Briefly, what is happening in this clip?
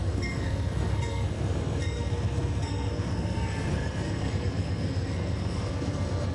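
Amtrak passenger train passing close by.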